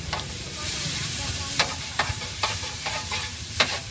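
Noodles, egg and bean sprouts sizzling in a large shallow wok, with a metal spatula scraping and clacking sharply against the pan about half a dozen times as the food is stir-fried.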